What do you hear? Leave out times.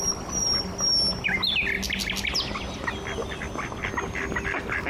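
Ducks calling in short scattered calls.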